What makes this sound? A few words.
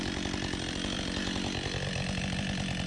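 chainsaw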